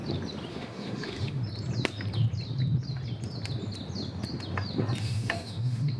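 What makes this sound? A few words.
pouring water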